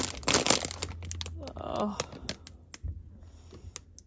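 Cellophane ornament bag crinkling as a wrapped glass fish ornament is picked up and turned in the hand. The crinkling is densest for the first second and a half, then thins to scattered crackles and dies away near the end.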